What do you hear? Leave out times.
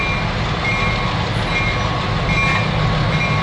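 Several MTA diesel switcher locomotives running as they slowly lead a long train, a steady low engine sound.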